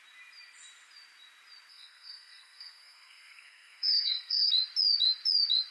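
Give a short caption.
Great tit singing.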